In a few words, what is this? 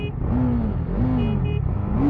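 motorcycle engine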